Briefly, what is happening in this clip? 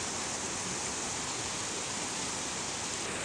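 Mountain river rushing over boulders in shallow rapids: a steady, even sound of fast water.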